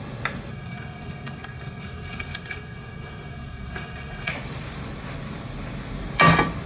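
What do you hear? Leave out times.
Cleaning the ink disc of a Chandler & Price platen press by hand: quiet rag-wiping and handling noise with scattered small clicks.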